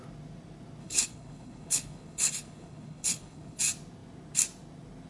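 Small hobby servo whirring in about seven short bursts, irregularly spaced, as it swings the RC car's front-wheel steering back and forth on gamepad commands.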